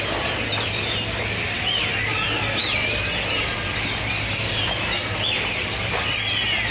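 Several small birds chirping and twittering in a tree, with many quick, wavering rising and falling calls overlapping, over a steady low hum.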